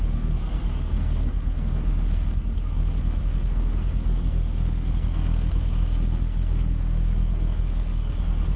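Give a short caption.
Ford Model T's four-cylinder flathead engine running steadily as the car drives along.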